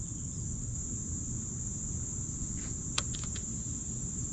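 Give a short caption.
A steady, high-pitched insect chorus, with a few faint clicks and knocks here and there.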